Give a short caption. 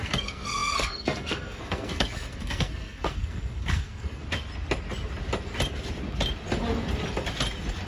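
Railroad passenger coaches and a caboose rolling past close by, with a steady low rumble and wheels clicking over the rail joints.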